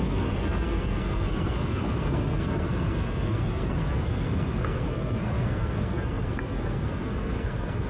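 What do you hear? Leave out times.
Steady low rumble and hum inside a Kawasaki R211T subway car standing at a station, with a few faint clicks.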